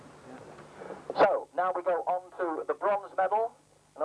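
An announcer speaking over a public-address system. The speech starts about a second in, after faint background noise.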